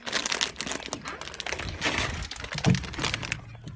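Crackling, rustling handling noise from a phone's microphone being moved and rubbed about, with a dull thump about three seconds in.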